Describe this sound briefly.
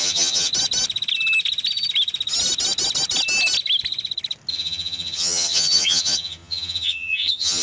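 Bird-lure recording of the prenjak kepala merah, a small songbird.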